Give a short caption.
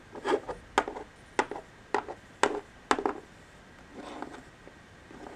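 Small plastic Littlest Pet Shop figurines being handled on a tabletop. Irregular light knocks and taps as they are set down.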